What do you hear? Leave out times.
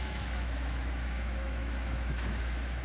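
Hitachi ZX110MF hydraulic excavator's diesel engine running steadily under load while it digs mud out of a ditch.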